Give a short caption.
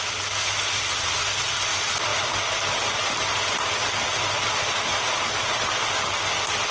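Udon noodles, chicken and vegetables sizzling steadily in a hot wok over high heat while being stir-fried, with the spatula clicking and scraping against the pan now and then.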